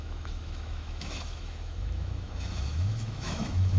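Off-road vehicle engine running with a low, steady hum, then revving up in two rising steps over the last second and a half as it climbs an icy trail.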